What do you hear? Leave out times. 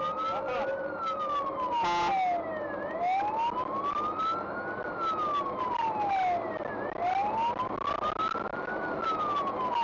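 Fire engine siren sounding a slow wail.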